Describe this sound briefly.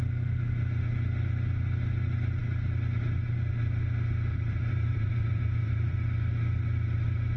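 Motorcycle engine running at speed on a race track, heard from a low-mounted onboard camera: a loud, steady drone with slow, gentle changes in pitch.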